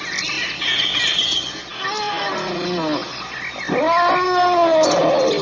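African elephant calling: a shorter call about two seconds in that falls in pitch, then a louder one about four seconds in that swells and slides downward.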